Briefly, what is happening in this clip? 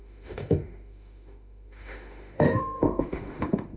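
Kitchen handling sounds: paper pages of a recipe book rustling as they are turned.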